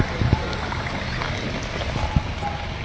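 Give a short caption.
Wine from burst distillery storage tanks running down a street gutter: a steady watery rush with faint small splashes.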